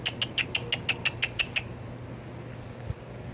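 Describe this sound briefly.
Striped skunks play-fighting.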